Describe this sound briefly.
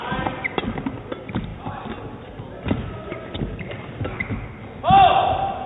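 Badminton rally: a run of sharp racket hits on the shuttlecock and footfalls on the court mat, with short high shoe squeaks.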